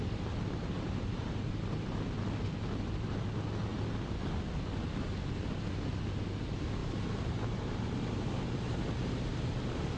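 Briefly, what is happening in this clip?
Wind rushing steadily over the microphone of a Honda CBR1100XX Blackbird motorcycle at cruising speed.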